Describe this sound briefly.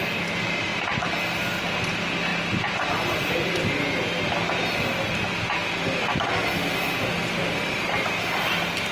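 Steady hum of diamond-polishing machinery running.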